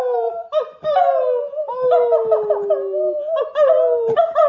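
A small dog and a person howling together in long, wavering howls, their two voices overlapping and sliding in pitch.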